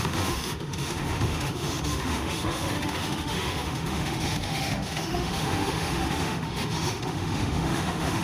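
SANY crawler crane's diesel engine running steadily, heard as a dense, even rumble with a hiss over it.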